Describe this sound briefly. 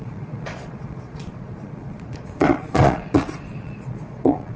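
Metal tweezers and a gold rhinestone chain being handled on a tabletop.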